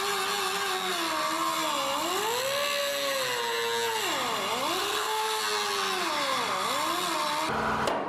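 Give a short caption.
Air-powered cut-off wheel grinding through the steel hinge tab of a Fox-body Mustang door, its whine sagging and recovering in pitch as it bites.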